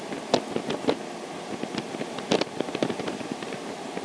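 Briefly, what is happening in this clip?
Blizzard wind buffeting the microphone.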